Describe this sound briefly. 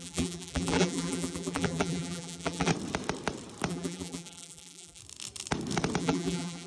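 Fireworks finale: rapid volleys of launches and bursts with dense crackling, coming in waves.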